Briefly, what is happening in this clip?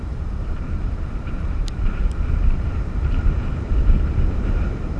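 Strong storm wind from Hurricane Hermine buffeting the microphone in gusts, over the noise of heavy surf.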